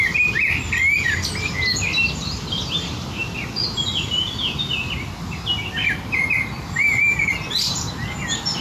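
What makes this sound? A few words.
songbird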